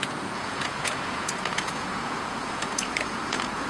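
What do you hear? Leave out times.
Irregular small clicks and ticks over a faint steady hiss.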